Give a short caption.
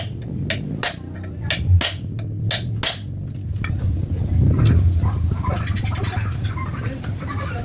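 Sharp metallic taps of a hammer on a rivet set, peening the rivets that fasten a new lining to a truck brake shoe.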